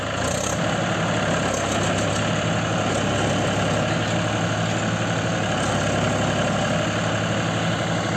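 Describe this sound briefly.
Mahindra 275 DI tractor's three-cylinder diesel engine running while the tractor is stuck in mud with its front wheel sunk in water.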